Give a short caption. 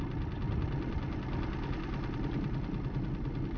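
Small outboard motor running steadily at slow trolling speed.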